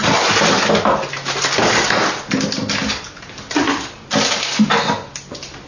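Hands rummaging through a wooden bathroom drawer: small objects and hair tools rattling, clattering and knocking against the drawer in quick, irregular clicks.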